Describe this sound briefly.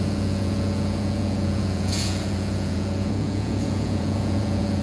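Excavator's diesel engine idling steadily close by.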